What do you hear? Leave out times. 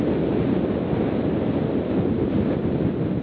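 Steady wind rushing over the microphone of a motorcycle riding along a road.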